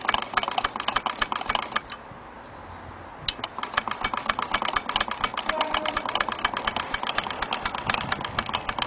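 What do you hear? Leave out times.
Antique Willcox & Gibbs chain-stitch sewing machine running by hand wheel: a fast, even clatter of clicks from its mechanism.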